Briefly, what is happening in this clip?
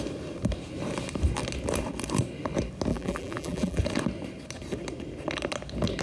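Plastic courier mailer bag crinkling and crackling as it is pressed, handled and cut open with scissors, in irregular crackles and snips.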